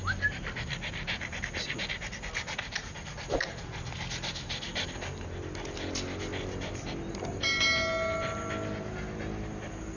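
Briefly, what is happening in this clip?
Beagle panting close to the microphone.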